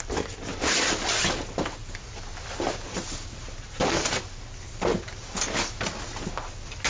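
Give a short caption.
Folding camping chair being handled and opened out: irregular knocks and clacks from its metal frame and rustling of its nylon fabric.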